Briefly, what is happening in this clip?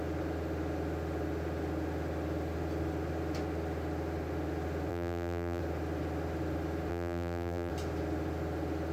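Engine powering an antique Belsaw circle sawmill, running at a steady speed with an even hum.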